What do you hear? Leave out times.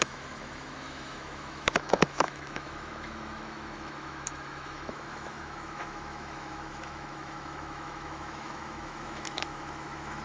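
Jeep Cherokee engine running at a low, steady crawl up a rutted dirt trail, growing gradually louder as the vehicle approaches. A few sharp clicks and knocks cut in along the way.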